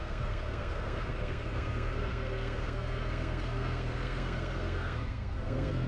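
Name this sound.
engine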